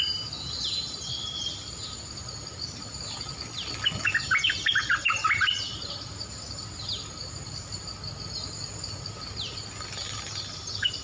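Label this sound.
bulbul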